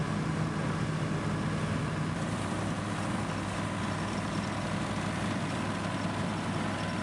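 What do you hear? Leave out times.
Nuffield tractor engines running steadily under load while driving trailed Dronningborg combine harvesters threshing grain: a steady engine note mixed with the noise of the combines' threshing machinery.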